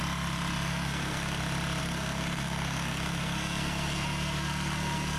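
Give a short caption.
Small 3.5 hp outboard motor running steadily at high throttle, pushing a light inflatable boat on plane, with water hissing along the hull.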